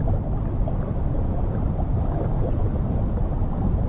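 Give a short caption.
Muffled underwater ambience: a steady low rumble of moving water, with faint scattered crackles.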